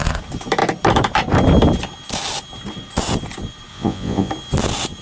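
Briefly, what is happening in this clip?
Welder laying a string of quick tack welds.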